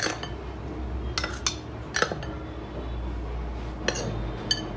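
Steel spoon clinking against glass bowls while flour is scooped and measured out: about six sharp clinks with brief ringing, spread unevenly.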